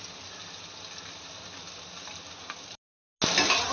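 Masala-coated sardines sizzling as they fry in oil in a stainless steel pan. The sizzle drops out for a moment about three seconds in and comes back louder.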